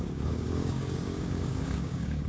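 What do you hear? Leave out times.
Several motorcycle engines running at low speed close by, their pitch rising and falling as they rev.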